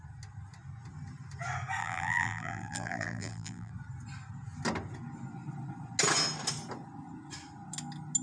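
A rooster crows once, about a second in, over scattered clicks of a socket wrench on the engine's timing belt tensioner. A short, loud clatter comes about six seconds in.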